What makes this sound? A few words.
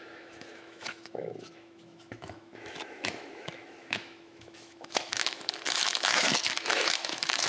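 pack wrapper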